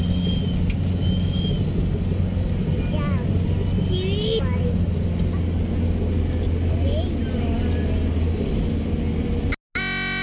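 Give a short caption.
Steady low engine and road rumble heard from inside a moving road vehicle.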